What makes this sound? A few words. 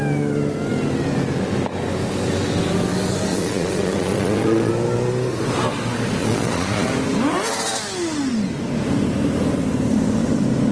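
motorcycle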